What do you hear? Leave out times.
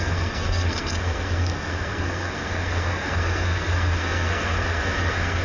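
Steady low rumble of wind on the camera microphone over a constant hiss of surf. A few times, faint quick high chirping trills from sanderlings feeding on the sand.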